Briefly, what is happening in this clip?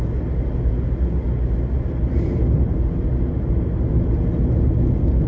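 Steady low rumble of a moving car heard from inside the cabin: engine and road noise while driving.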